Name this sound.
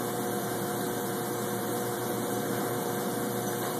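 electrical hum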